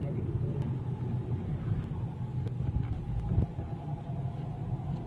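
Road and engine noise heard inside a moving car's cabin: a steady low rumble.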